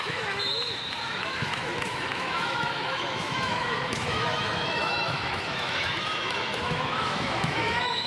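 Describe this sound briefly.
Volleyball rally in a large gym: the ball struck by hands and hitting the hardwood court in sharp smacks, while players and spectators call out almost continuously.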